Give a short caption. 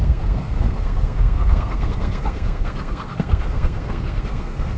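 Steam-hauled train heard from an open carriage window while running along the line.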